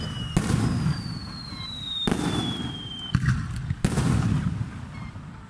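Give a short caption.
Aerial firework shells bursting one after another.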